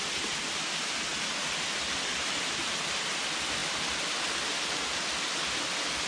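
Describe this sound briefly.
Small waterfall cascading down a rock face into a shallow pool: a steady rush of falling and splashing water.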